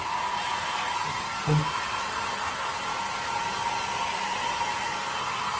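Handheld hair dryer running steadily on warm air, blowing over a wet Yorkshire terrier's coat: an even rush of air with a constant whine.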